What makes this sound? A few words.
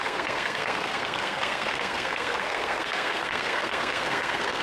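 applause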